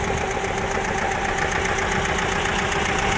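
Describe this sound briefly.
Motor boat's engine running steadily with a fast, even beat, over the noise of strong wind and choppy water.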